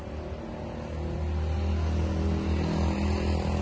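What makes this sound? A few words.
vehicle engine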